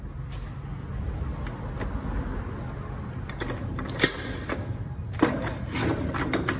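Steel gears and shift forks of a Volkswagen 0AM dual-clutch gearbox clinking and knocking as they are handled in the open case. A few sharp clicks come about halfway through, then a quick run of clinks and clanks fills the last couple of seconds, over a low steady rumble.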